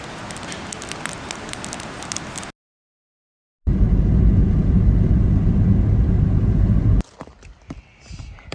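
Wood campfire crackling in a steel fire ring: a steady hiss with frequent sharp pops. It cuts to silence about two and a half seconds in, then a loud low rumble runs for about three seconds and gives way to quieter scattered clicks.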